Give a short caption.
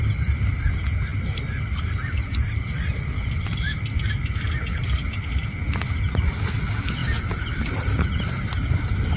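Night-time insect chorus: steady high trilling of crickets or similar insects, over a low handling rumble.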